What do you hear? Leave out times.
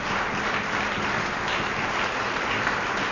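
Large audience applauding.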